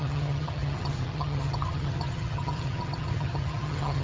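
Coolant pouring from a plastic jug into the cooling-system filler of a BMW E36, engine off, as the system is filled before bleeding. A steady low rumble sits under it.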